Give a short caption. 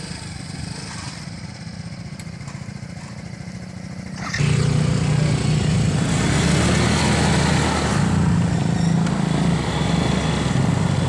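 Motorcycle engine idling.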